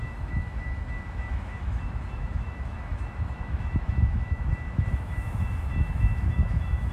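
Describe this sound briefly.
Gusting wind buffeting the microphone in a low, uneven rumble, with steady high-pitched ringing tones held unbroken over it.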